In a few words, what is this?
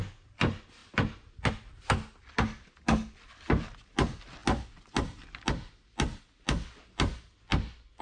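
hammer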